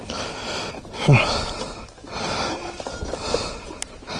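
Close breathing and sniffing of a person at the microphone, with one short falling grunt about a second in and a single sharp click near the end.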